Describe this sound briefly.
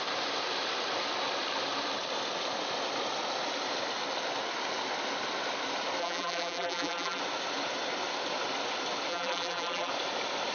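Small waterfall pouring over a rock ledge into a pool: a steady rush and splash of falling water.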